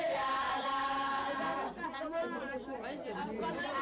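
A group of voices singing with long held notes, giving way about two seconds in to overlapping chatter and shorter, wavering voices.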